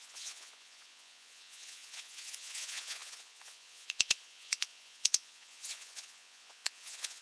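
Rustling of a nylon backpack being handled, then a series of sharp clacks from about halfway in, some coming in quick pairs, as sticks of firewood are picked up and packed into it.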